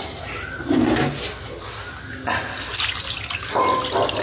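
Water poured into a steel cooking pot set inside a pressure cooker, with a few faint clinks of steel.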